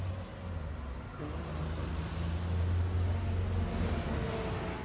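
City bus driving past close by in street traffic, its engine a low steady drone that swells about two to four seconds in.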